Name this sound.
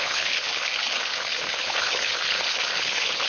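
frying food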